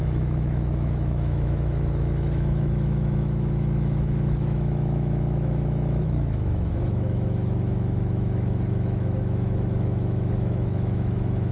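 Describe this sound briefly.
Harley-Davidson Street Glide Special's Milwaukee-Eight V-twin engine and exhaust at highway cruising speed, about 75 to 80 mph, a steady drone mixed with wind noise.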